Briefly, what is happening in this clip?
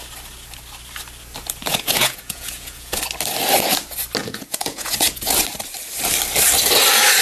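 Cardboard shipping case of trading-card boxes being opened by hand: the Panini security tape is torn, and the cardboard is handled and scraped.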